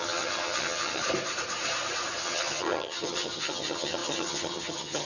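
A blade scraping and then a sanding stick rubbing back and forth along the filled seam of a plastic model ship hull, a steady rough rasping that dips briefly near the end.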